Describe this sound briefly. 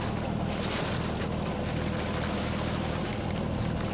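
Wind and sea water rushing past a small sailboat under way, with wind buffeting the microphone and a steady low hum underneath.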